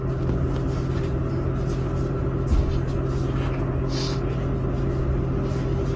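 Bombardier Talent 2 (BR 442) electric multiple unit running, heard from inside the train: a steady rumble under a constant hum of several steady tones. There is a low thump about two and a half seconds in and a short hiss about four seconds in.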